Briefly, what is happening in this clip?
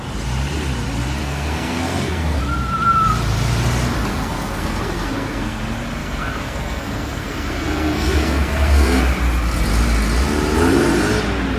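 Road traffic rumbling.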